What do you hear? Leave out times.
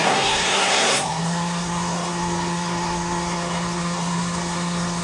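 Bench grinder motor running with a cloth buffing wheel, a knife blade pressed against the spinning wheel to hone its edge. There are three passes, each a louder rubbing hiss during which the motor's hum drops slightly in pitch under the load.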